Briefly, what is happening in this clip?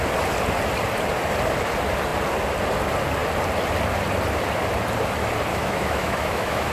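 Steady rushing of a fast-flowing river in flood, its brown current swirling past a submerged tree with ice floating in it.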